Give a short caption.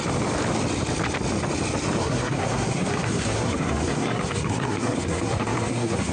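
Motorcycle on the move.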